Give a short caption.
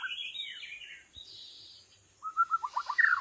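White-rumped shama singing: phrase after phrase of rich, varied whistles and rapid trills.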